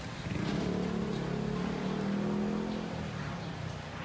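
A road vehicle's engine passing close by, coming up about half a second in, running for about three seconds, then fading, over steady street traffic noise.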